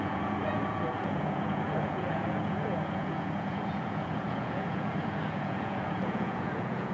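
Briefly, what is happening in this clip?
Heavy machinery running steadily, a continuous engine drone at an even level, with indistinct voices under it.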